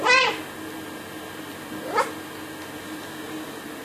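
Cat giving two short calls that rise and fall in pitch, about two seconds apart, the first one louder.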